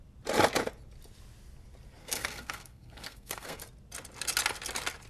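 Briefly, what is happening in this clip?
Hand rummaging through a plastic drawer of loose model train parts: small plastic and metal pieces clattering and clicking against each other and the bin, with stretches of rustling.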